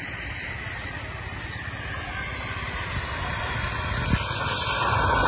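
A car approaching along the road, its tyre and engine noise growing steadily louder, over a low rumble. A single low thump comes about two-thirds of the way through.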